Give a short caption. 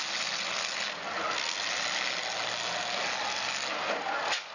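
Demolition derby cars' engines revving loudly as the cars shove and ram into each other.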